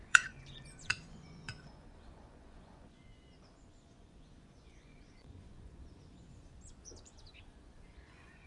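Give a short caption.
Small birds chirping over a low outdoor hum.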